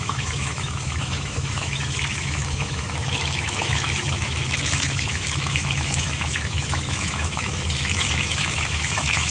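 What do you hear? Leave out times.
Fish frying in oil in a wide flat metal pan over a wood fire.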